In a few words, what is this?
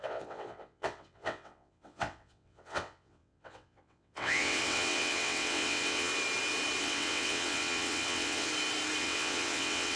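food processor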